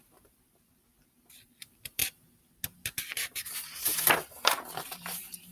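Paper pages of a picture book being handled and turned: a few light clicks, then rustling and rubbing of paper for about three seconds.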